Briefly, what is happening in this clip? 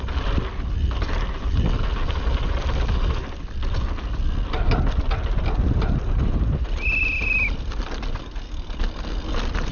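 A kid's mountain bike running down a dirt downhill trail, heard from a camera riding along: tyre noise and the bike rattling over the ground under heavy wind buffeting on the microphone.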